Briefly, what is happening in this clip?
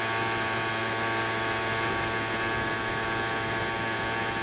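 Peugeot Jet Force 50cc two-stroke scooter engine with a tuned Laser exhaust pulling away from a standstill.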